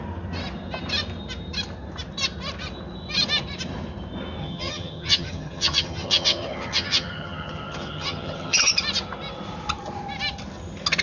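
Budgerigars chirping in short, scattered calls, with a louder flurry of chirps about eight seconds in.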